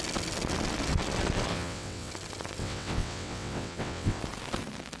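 Old-film projector crackle: a steady hiss dotted with irregular clicks and pops, gradually getting quieter.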